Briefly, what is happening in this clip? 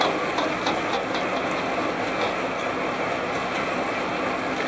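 Steady running of a purse seiner's engine and deck machinery, with short bursts of light rattling or clicking a few times.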